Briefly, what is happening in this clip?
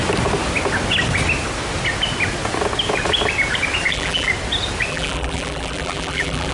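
Bulbuls calling.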